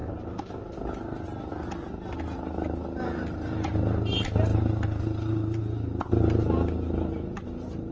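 Voices talking, with a motor engine running, the engine louder in the middle. A few sharp knocks of a large knife striking a wooden chopping block as a fish is cut, the loudest about two-thirds of the way in.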